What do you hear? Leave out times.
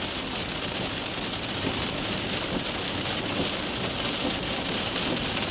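Steady hiss of rain while driving, with a low, even vehicle hum underneath.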